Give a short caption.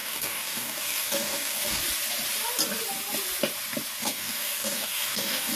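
Malabar spinach stems and potato sizzling in hot oil and masala in a metal kadai, stirred with a metal spatula that clicks and scrapes against the pan.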